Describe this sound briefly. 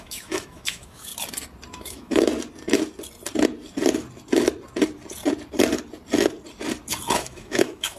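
Hard ice cubes crunched between the teeth.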